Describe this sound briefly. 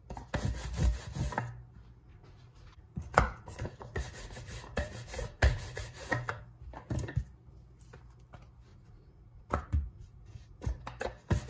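A wooden rolling pin rolling out a coiled paratha dough on a granite countertop.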